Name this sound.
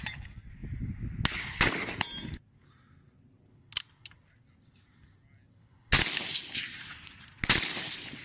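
gunshots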